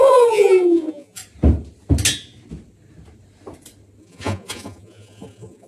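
A child's voice calls out with one long falling pitch, then a white stair safety gate is swung shut: two loud knocks about one and a half seconds in, followed by lighter clicks and taps as it latches.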